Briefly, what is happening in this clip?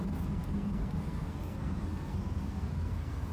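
Steady low rumble of a passenger train on the move.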